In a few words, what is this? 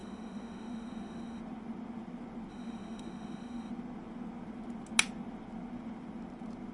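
cooling fan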